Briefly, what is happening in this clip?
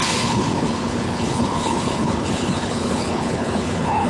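Light rail train noise on the tracks: a steady hum.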